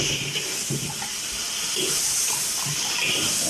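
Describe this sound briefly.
A metal spoon stirring a thin, wet spice paste in a bowl, scraping the sides with a few light clicks against the bowl.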